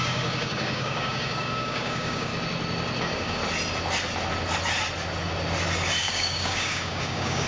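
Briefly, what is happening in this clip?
A train moving along the rails.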